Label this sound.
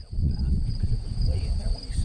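cricket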